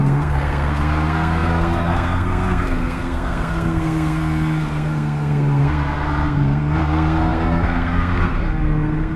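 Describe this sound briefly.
Honda CBR250RR parallel-twin engine heard from onboard while the bike is ridden through corners. The engine note rises and falls several times as the throttle is opened and eased off.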